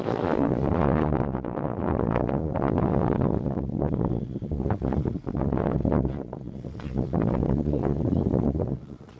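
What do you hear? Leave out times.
Wind buffeting the microphone in gusts: a loud, rumbling rush that swells and eases, dropping away briefly a few times.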